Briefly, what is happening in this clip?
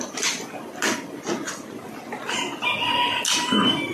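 Close-miked eating sounds of fish being eaten by hand: wet mouth smacks and chewing clicks at irregular intervals.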